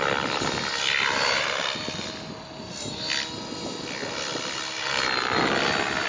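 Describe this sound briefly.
Electric Blade 700 X Pro RC helicopter flying 3D aerobatics: the rotor blades' whoosh and the motor's whine swing up and down in pitch and loudness as it turns and climbs.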